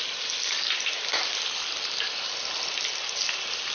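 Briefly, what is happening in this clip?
Pork pieces deep-frying in a wok of hot oil.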